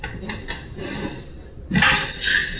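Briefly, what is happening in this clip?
A door being opened.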